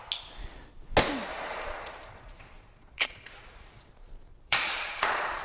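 Sharp knocks and clatters of parts being wrenched off an old pit bike and thrown down, a few separate impacts a second or two apart, the loudest about a second in.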